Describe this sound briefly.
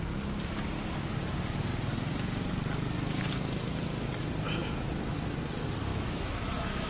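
Steady low rumble of motor-vehicle engines from road traffic, with a few brief faint clicks.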